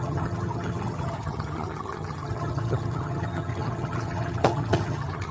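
Rice and potato tahari boiling and bubbling in an aluminium pot, over a low steady hum that drops out about one and a half seconds in and returns a second later; a single sharp click near the end.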